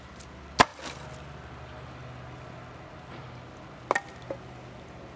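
A few sharp knocks from a homemade sluice header box being taken apart: one about a second in, then a double knock and a lighter one near four seconds. A steady low hum runs underneath.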